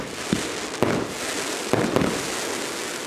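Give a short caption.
Aerial fireworks going off in quick succession.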